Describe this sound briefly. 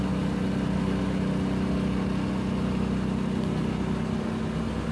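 Petrol-engined tamping rammer (jumping jack compactor) running at working speed, its foot pounding rapidly and steadily into loose dirt fill to compact a floor base.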